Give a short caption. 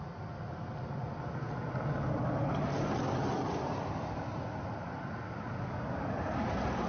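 Road traffic: two vehicles pass one after the other.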